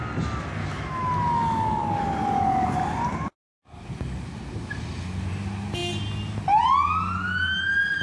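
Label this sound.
fire truck siren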